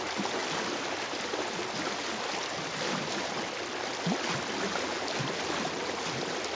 düssel nahe fussgängerbrücke aus wald kommend - mono direktmikrophonierung -aufnahme aus dem frühjahr 2007
soundmap nrw:
social ambiences/ listen to the people - in & outdoor nearfield recordings